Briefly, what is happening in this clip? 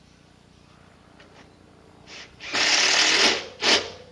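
A power tool run in two bursts, as in driving screws into the carport's aluminium frame.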